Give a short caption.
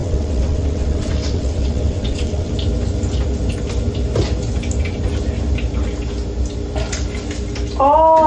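Bacon grease sizzling steadily in a frying pan, with a few faint clicks of a utensil against it, as the cooked bacon is lifted out and shaken off over the pan.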